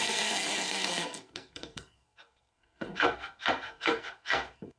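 Cordless drill driving a screw through a washer into the end of a wooden dowel, running steadily for about a second and a half. After a short silence, an 18-volt Makita cordless impact driver drives screws into plywood in several short bursts.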